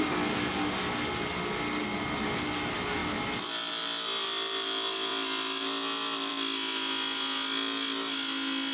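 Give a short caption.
Small electric wet tile saw running.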